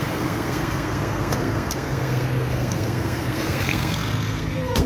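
A car engine idling with a steady low hum, with a couple of light latch clicks, then a Suzuki Mehran's door shutting with a sharp knock near the end.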